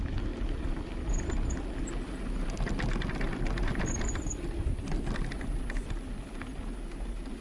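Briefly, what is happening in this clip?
Bicycle ridden over a rough, loose dirt track: steady rolling and rattling noise with a low rumble, and a few brief high squeaks.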